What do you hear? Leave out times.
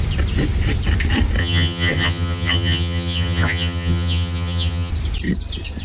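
Birds chirping over and over in short falling chirps, over a steady low rumble. A few sharp knocks.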